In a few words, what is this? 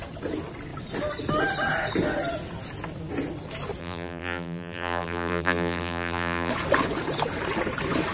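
rooster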